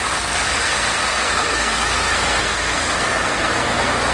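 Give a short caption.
Diesel tractor engines running as tractors and tipping trailers unload chopped maize at a silage clamp.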